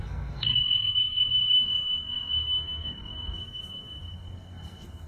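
A single high chime struck once about half a second in, ringing as one clear note that slowly fades away over about five seconds.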